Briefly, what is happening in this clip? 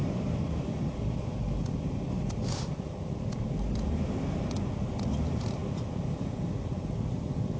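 Vehicle engine running at low speed, a steady low rumble, as the vehicle slowly reverses to strip a hanging deer's hide with a strap.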